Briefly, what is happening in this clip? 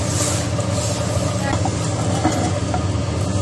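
A steady low machine hum.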